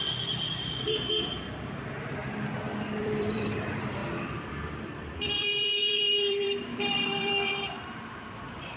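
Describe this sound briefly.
Road traffic passing.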